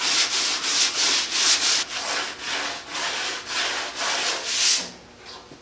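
Hand sanding the paint on a metal car fender with coarse 100-grit 3M wet-or-dry sandpaper on a sanding block: quick back-and-forth rasping strokes, about three a second. The strokes stop about four and a half seconds in.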